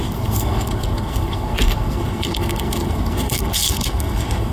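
Papery garlic skins crinkling and rustling as cloves are pulled apart and peeled by hand, loudest just before the end. One sharp click stands out about two seconds in.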